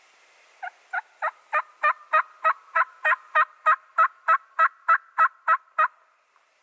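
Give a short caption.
A long series of turkey yelps.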